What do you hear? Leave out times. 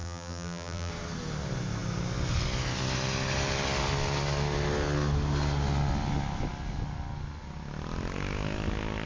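Vehicles driving past on a wet road.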